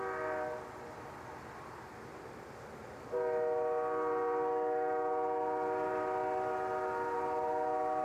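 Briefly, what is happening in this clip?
Nathan Airchime K3L horn on an approaching CN GE C44-9W locomotive sounding a chord in four blasts.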